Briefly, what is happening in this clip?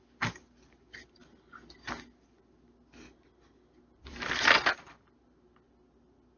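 Handling noise at a desk: three bursts of rustling.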